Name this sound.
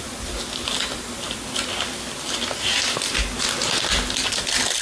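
foil wrapper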